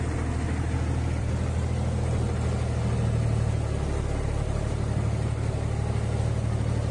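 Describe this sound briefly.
Tractor engine running steadily under load while pulling a single-furrow plough through hard, never-ploughed meadow sod.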